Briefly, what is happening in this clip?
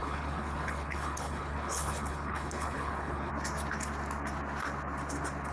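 A stick stirring slime mixture in a plastic cup: scattered small clicks and taps against the cup.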